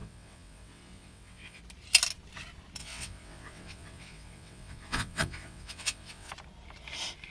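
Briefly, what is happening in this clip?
Irregular small clicks, taps and rattles from hands handling metal steering-wheel hub parts and plastic wiring connectors, with a few busier bursts of clattering.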